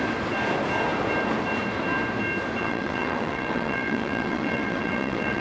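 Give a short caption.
Freight train boxcars and covered hopper cars rolling past close by: a loud, steady rumble and rattle of steel wheels on rail, with a steady high-pitched ringing tone over it.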